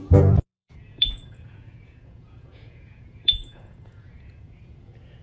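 A loud pitched sound cut off about half a second in, then three short, high pings about two and a half seconds apart over a faint low hum.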